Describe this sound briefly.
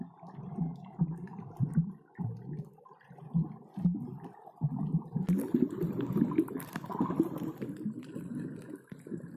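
Underwater ambience.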